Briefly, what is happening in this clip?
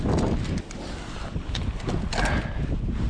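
Wind buffeting the microphone in a steady low rumble, with scattered knocks and clicks from handling the fish and the gear aboard the kayak.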